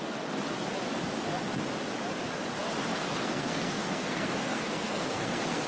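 Waves breaking and surf washing over the shallows of a sandy beach: a steady, unbroken rush.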